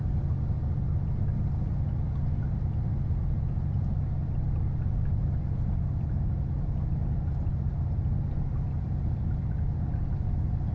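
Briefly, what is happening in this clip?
Running sound of a KiHa 48 diesel railcar under way: a steady low diesel engine drone with wheel and track rumble.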